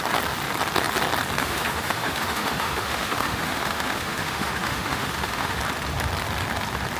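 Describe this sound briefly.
Heavy rain falling in a steady downpour, an even hiss of drops that stays level throughout.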